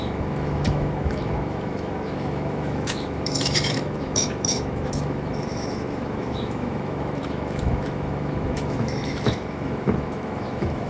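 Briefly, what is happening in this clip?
A metal fork clicking and scraping against a glass plate, in scattered light taps, with soft eating sounds and a faint low hum underneath.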